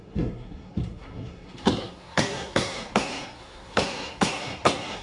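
A hand hammer striking timber or nails repeatedly: about nine sharp blows, a couple spaced out at first, then a quick run of two or three a second from about one and a half seconds in.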